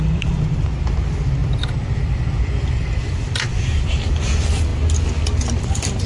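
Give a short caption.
Small clicks and scraping of plastic and metal parts being handled and fitted into an Xbox Series X chassis during reassembly.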